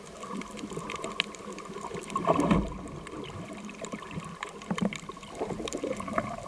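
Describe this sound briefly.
Underwater sound picked up by a speargun-mounted camera in its waterproof housing during a spearfishing dive: a steady crackle of small clicks with irregular muffled knocks and bumps.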